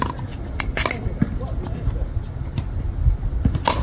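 A single sharp crack of a pickleball paddle striking the plastic ball on the serve near the end, the loudest sound. A few fainter ticks come before it.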